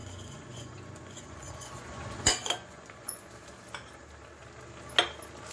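Kitchen utensil sounds at a non-stick kadai holding coriander seeds and peppercorns in oil: two sharp knocks a few seconds apart over a low steady hum. Near the end dry red chillies are tipped into the pan with a brief rustle.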